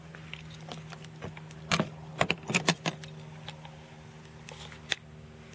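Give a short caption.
Irregular clusters of sharp clinks and jangles, like small metal objects being handled, over a steady low hum.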